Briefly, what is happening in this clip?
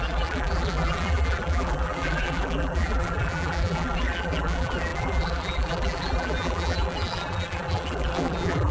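Many birds chirping and calling over a steady low rumble.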